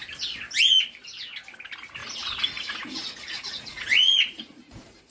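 Java sparrows chirping in a flock, with two louder rising-and-falling calls, one about half a second in and one about three and a half seconds in.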